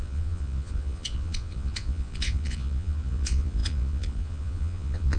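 Small, sharp metallic clicks, spaced unevenly, as a hex key seats in and turns the small cap screws that hold the top plate onto a steel lathe crotch center.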